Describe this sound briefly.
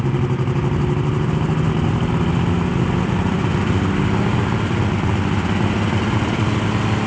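Unlimited super stock pulling tractor engine running with a steady, pulsing note.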